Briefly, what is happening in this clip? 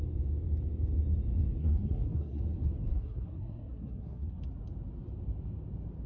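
Low rumble of a car driving, heard from inside the cabin.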